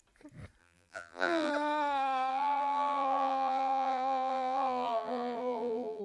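A man's long, drawn-out mock-sobbing wail, sounding like a wounded animal. It is one held note that slowly sinks in pitch and wavers near the end before it stops.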